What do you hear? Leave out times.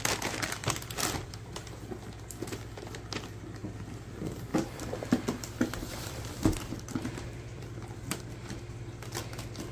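Gift-wrapping paper crinkling and crackling in irregular bursts as a baby grabs and pulls at a wrapped box.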